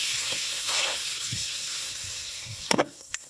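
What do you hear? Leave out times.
Lump of calcium carbide fizzing and hissing loudly as water reacts with it and gives off acetylene gas.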